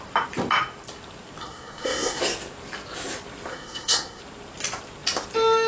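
Close-up eating sounds from crab: scattered wet mouth clicks and smacks, the sharpest about half a second in, with short bursts of chewing around the middle. Near the end a steady held tone sounds for under a second.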